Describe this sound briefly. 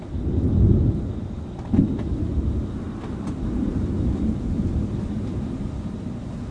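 Thunder rolling.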